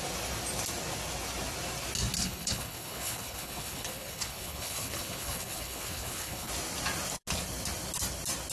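Black-bean-sauce noodles and small octopus sizzling steadily in a wok while wooden chopsticks stir them, clicking sharply against the pan in two clusters, about two and a half seconds in and again near the end.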